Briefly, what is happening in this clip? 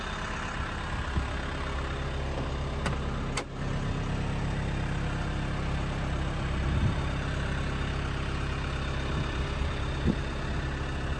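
1979 Land Rover 109 Series III Santana engine idling with a steady low hum, a few light clicks and knocks over it.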